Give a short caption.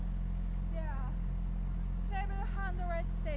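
A motor vehicle engine running steadily close by, a loud low hum that holds one pitch, with faint voices talking over it.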